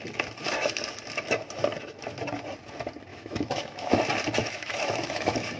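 Plastic packaging around a laptop charger crinkling and rustling as it is handled, with scattered small clicks and crackles.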